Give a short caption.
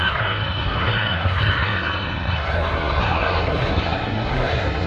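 Boeing 757 jet airliner on final approach with its landing gear down.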